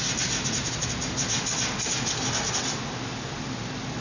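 Bristle brush stroking oil paint onto the painting: a quick run of short, scratchy strokes, several a second, that stops about three seconds in.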